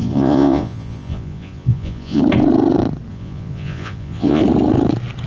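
Tabby cat snoring while dozing: three rough breaths, about two seconds apart.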